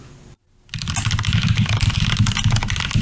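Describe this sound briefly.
Cooler Master MasterKeys Pro S RGB mechanical keyboard being typed on in bursts with short pauses between them. For the first stretch the case has no foam.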